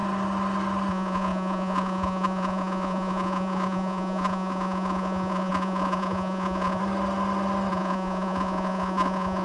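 Scissor lift's motor running steadily as the loaded platform rises, a constant hum with a low steady tone.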